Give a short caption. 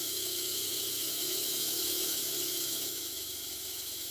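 Paper model inline twin air engine running on compressed air: a loud rush of air with a steady buzz.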